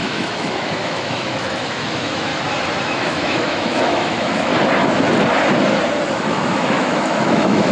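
Jet airliner taking off: a steady engine roar that grows louder as it rolls and lifts off, loudest from about halfway through.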